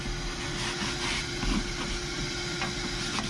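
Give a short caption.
Hand scrubbing and wiping of a ribbed rubber truck-cab floor mat with a brush and a microfiber towel.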